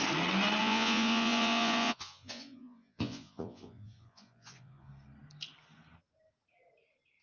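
Electric mixer grinder with a steel jar running for about two seconds, its motor whirring up to speed and then stopping abruptly. A few light taps and clicks follow.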